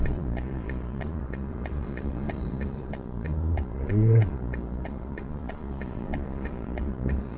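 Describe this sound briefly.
BMW i4 M50 electric car driving.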